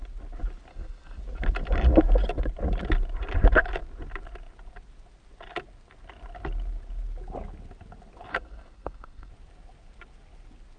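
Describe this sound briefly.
Underwater sound picked up through a waterproof camera housing: a low rumble of moving water with scattered sharp clicks and knocks.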